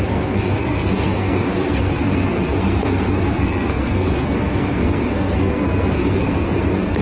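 Steady low background rumble with a faint hum, like distant traffic or machinery, with two light taps, one about two and a half seconds in and one near the end, as empty tissue boxes are set down on concrete.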